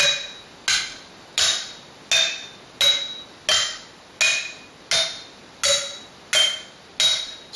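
Glass jam jars and mugs struck with sticks in a steady beat, about three strokes every two seconds. Each stroke is a sharp clink with a short glassy ring, and the pitch changes from stroke to stroke. The right hand cycles in threes and the left in fours on the same beat: a 3-against-4 beat-preserving polymeter.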